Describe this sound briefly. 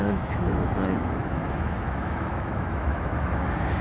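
Steady low rumble of a vehicle running, heard outdoors.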